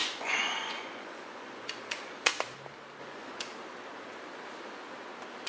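Half-inch torque wrench and socket on the cylinder head bolts of a Mopar 440 big-block being torqued to 70 foot-pounds. A loud metal clank with a brief ring comes at the start, then a few separate sharp clicks follow over the next several seconds.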